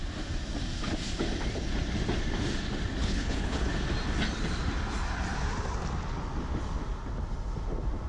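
ALCO RS-32 diesel locomotive, with its V12 engine running, passes close by, followed by a covered hopper car. The steady rumble of the train carries a few wheel clicks over the rail joints.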